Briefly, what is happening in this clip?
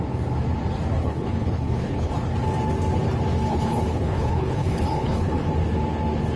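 Steady low rumble of background noise.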